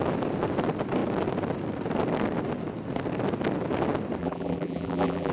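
Wind buffeting the microphone of a camera filming from a moving car: a steady rushing noise full of quick gusty pops, over the car's running noise.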